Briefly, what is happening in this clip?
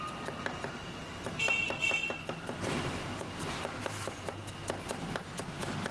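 Chinese cleaver mincing pickled radish on a thick end-grain wooden chopping block.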